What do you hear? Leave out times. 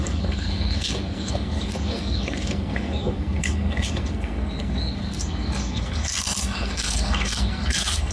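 A Shih Tzu crunching and chewing a capelin (shishamo) fish: irregular crisp crunches.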